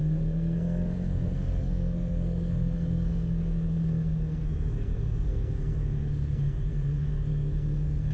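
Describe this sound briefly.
A 1989 Chevrolet Chevette 1.6 SL's four-cylinder engine, heard from inside the cabin, pulling the car along.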